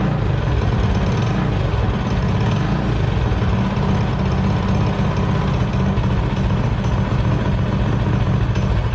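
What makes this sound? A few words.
minibike engine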